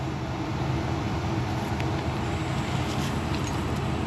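A steady low mechanical hum with no change in level.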